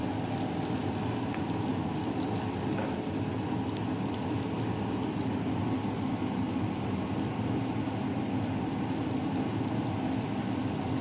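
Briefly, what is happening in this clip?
Shrimp sizzling steadily in plenty of hot cooking oil in a frying pan, with faint crackles through the sizzle. The shrimp were boiled first and are now being sautéed.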